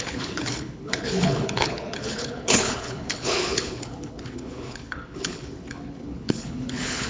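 A small metal pick scraping and prying bits of shell off the membrane of a raw egg: irregular scratchy rubs and light clicks, the loudest scrape about two and a half seconds in and a single sharp click near the end.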